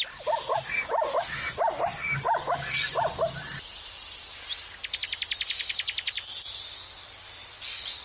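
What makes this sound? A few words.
zebra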